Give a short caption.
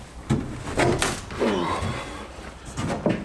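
A one-piece fiberglass truck front clip being lifted, shifted and set down on a wooden trailer deck: a string of irregular hollow thumps, knocks and scrapes.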